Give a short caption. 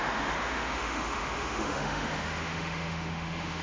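A car passing close by, its tyre and engine noise swelling and fading, over the steady low running of a Scania CN280UB city bus's diesel engine, which carries on alone after the car has gone.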